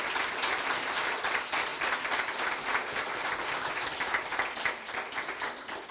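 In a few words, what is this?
applause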